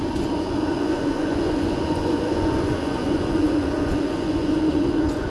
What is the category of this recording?
Sound effects > Vehicles